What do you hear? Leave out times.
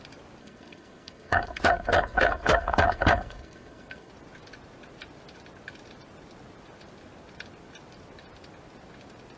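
Underwater ambience: faint, scattered clicking throughout, typical of snapping shrimp on a rocky reef.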